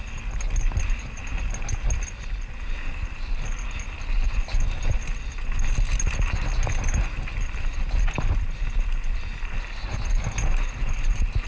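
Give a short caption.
Mountain bike rolling over a rough, rocky dirt trail: a continuous run of irregular knocks and rattles from the tyres and bike over the cobbles, under a low rumble.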